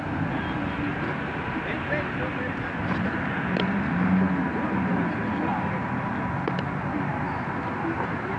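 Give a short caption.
Steady outdoor background with faint voices, broken by several sharp pops of a baseball smacking into a leather glove.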